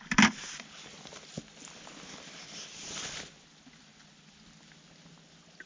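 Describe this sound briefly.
Two sharp knocks as a plastic bucket strikes the wooden frame of a spring.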